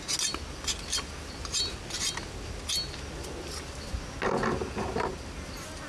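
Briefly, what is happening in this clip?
Wet clicking and squelching as hands toss shell-on crayfish in chili sauce in a metal wok, shells knocking against the pan. Later come sparse light knocks of wood and bamboo as green sticks and a woven bamboo tray are handled on a stick grill.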